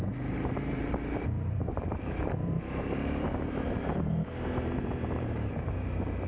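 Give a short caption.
KTM twin-cylinder motorcycle engine running under way, its pitch rising and falling repeatedly with throttle and gear changes, with wind noise on the microphone.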